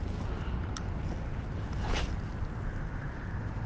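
A spinning rod being cast: a sharp click about a second in, then a brief swish of the cast about two seconds in, over a steady low background rumble.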